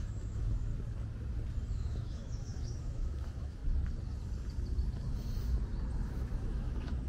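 Outdoor ambience: a low steady rumble with faint bird chirps about two and a half seconds in.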